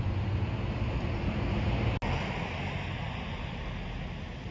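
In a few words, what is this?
wind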